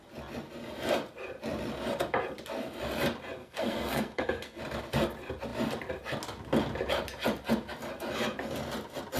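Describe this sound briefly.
Spokeshave cutting shavings from a wooden pickaxe handle in quick, repeated scraping strokes.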